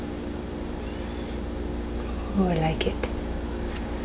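A faint, brief murmur from a woman's voice, falling in pitch, about two and a half seconds in. A couple of light clicks follow, over a steady low hum.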